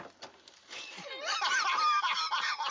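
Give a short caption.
Potato chips crunching as they are bitten and chewed.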